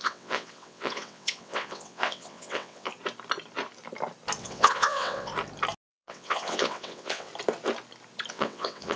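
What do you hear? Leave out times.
Close-miked wet chewing and smacking of soft food in a person's mouth.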